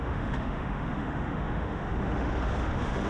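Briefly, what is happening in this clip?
Road traffic on a city street.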